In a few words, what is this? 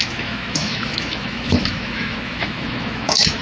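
mixing bowl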